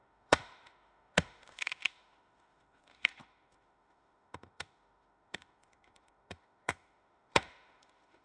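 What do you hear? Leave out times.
Hatchet chopping a pine board on a wooden chopping block.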